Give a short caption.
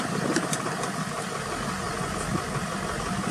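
A vehicle's engine running at idle, a steady mechanical hum whose level swells and falls.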